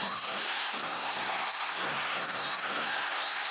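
Several electric mini off-road RC cars racing, their motors whining high and gliding up and down in pitch as they accelerate and brake, several at once.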